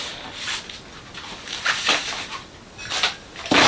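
Handling noises from a radio-controlled truck's plastic chassis being moved about by hand: a few short rustles and knocks, with a louder clatter near the end.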